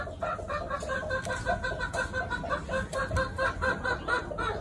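A chicken clucking in a rapid, even series of short notes, about six a second, that stops abruptly near the end.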